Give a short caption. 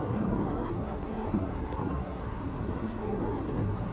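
Nishitetsu Tenjin Ōmuta Line limited express train running, heard from inside the passenger car: a steady low rumble of wheels on rails and running gear, with an even hiss above it.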